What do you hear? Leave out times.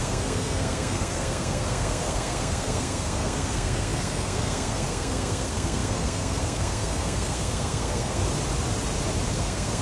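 Steady rushing of fast-flowing water, even in level, with no breaks.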